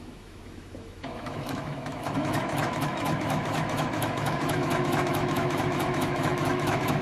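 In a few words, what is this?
sewing machine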